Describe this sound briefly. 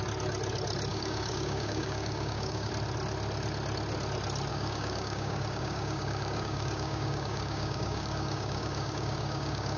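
Mahindra Yuvo 475 tractor's four-cylinder diesel engine running steadily.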